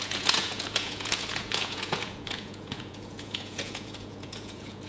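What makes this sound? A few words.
plastic wrapper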